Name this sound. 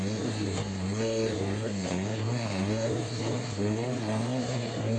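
race car engine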